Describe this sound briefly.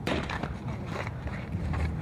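Softball smacking into leather fielding gloves.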